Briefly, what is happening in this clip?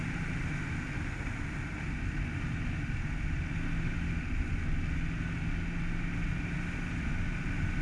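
Car driving steadily on a snow-packed road: a continuous low engine hum mixed with tyre and road noise, rising and falling slightly in level.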